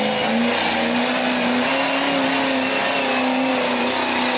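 Extreme off-road 4x4 buggy's engine revving hard under load as it climbs a loose dirt slope. It rises in pitch just at the start, then holds at a steady high pitch.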